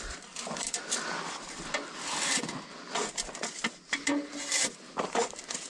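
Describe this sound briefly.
Irregular sharp clicks and knocks with short rustling swishes from hand work planting tobacco seedlings.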